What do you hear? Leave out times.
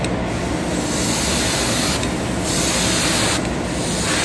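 Airbrush spraying paint onto a small resin model part.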